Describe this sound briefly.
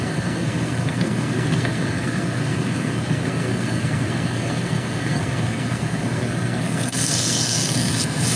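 Pan of sautéed tomatoes and egg sizzling steadily on an electric stove over a steady low hum.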